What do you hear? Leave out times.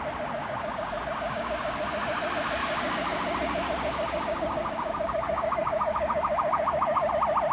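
Siren of a Scania G440 heavy fire engine, a fast warble that grows louder as the truck approaches, over low engine and traffic noise.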